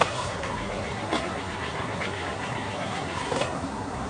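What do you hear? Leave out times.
A songbird calling over steady low background noise: a few short rising whistles.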